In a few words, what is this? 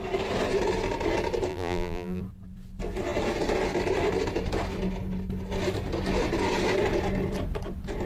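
toy motor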